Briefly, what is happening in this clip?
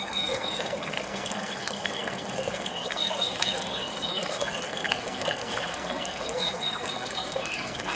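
Shallow stream water trickling steadily.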